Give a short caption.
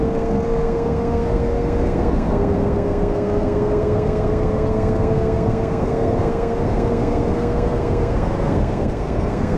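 A big motorcycle's engine pulling at highway speed, its pitch climbing slowly through each gear and stepping down at every upshift, with a few short spells where the engine note drops away. Heavy wind and road noise run underneath throughout.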